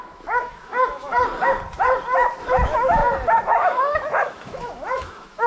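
A pack of hunting dogs baying, several voices overlapping in rapid arched yelps, thickest in the middle and thinning near the end: the dogs are holding a wild boar at bay.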